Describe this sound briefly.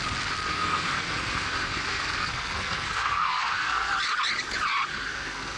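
Formula 270 racing kart's engine running hard, heard from the driver's seat, with a dense rush of noise underneath.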